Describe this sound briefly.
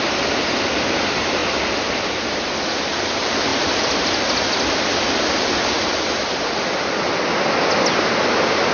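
Rushing mountain stream and small waterfall.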